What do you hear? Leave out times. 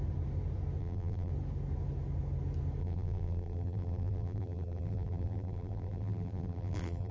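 Inside an Irish Rail Class 22000 InterCity diesel railcar on the move: the low, steady drone of its underfloor diesel engines and running gear, the engine note changing a couple of times.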